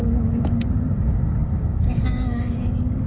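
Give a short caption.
Steady low road and engine rumble inside a moving car's cabin.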